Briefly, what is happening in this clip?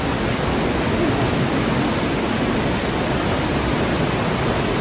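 Steady rush of fast river water pouring over a standing surf wave.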